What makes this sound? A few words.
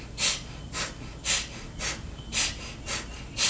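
nasal breathing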